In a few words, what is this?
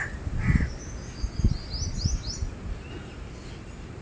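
crow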